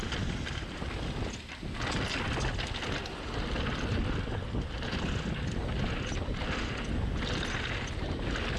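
Wind buffeting the action camera's microphone during a fast mountain-bike descent, with the bike rattling over rough trail in short clicks and knocks. There is a brief lull about one and a half seconds in.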